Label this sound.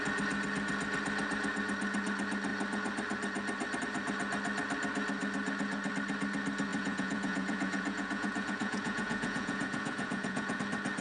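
metal lathe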